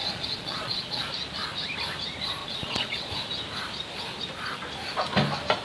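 Chickens chirping and clucking over a steady high pulsing drone, with a scoop knocking in a feed bucket a few times near the end.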